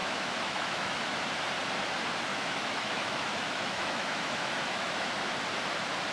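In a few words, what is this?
weir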